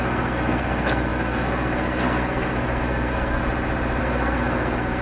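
Tugboat's diesel engine running steadily at a constant low hum, with a couple of faint clicks over it.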